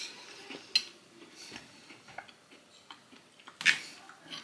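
Spoon clicking and tapping against a dessert plate: a few light clicks, the loudest near the end.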